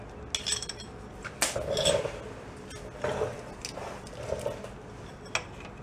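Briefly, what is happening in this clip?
Irregular metallic clicks and clinks of a wrench, screwdriver and feeler gauge working the valve rocker arms of an air-cooled VW Beetle engine while the valve clearances are adjusted.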